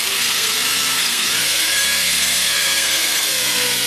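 Corded electric drill running at full speed, its bit boring a bolt hole down into a wooden rifle-stock blank. The motor whine is loud and steady, with its pitch rising a little and then easing as the bit takes load.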